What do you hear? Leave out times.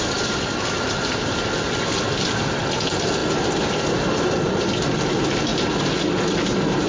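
Rain falling and getting steadily heavier, with scattered drops ticking close by.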